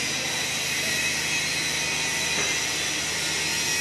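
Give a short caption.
Clay brick making machine running.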